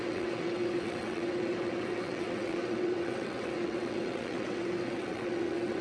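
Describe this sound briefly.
Airbus A330-200's jet engines running on the ground: a steady rushing drone with a constant hum.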